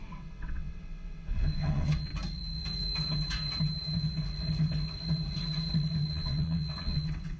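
Samsung MCV 50 CNC lathe moving inside its enclosure. A hum and a steady high whine start about one and a half seconds in and stop near the end, with scattered clicks.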